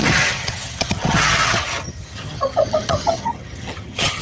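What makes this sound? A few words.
chicken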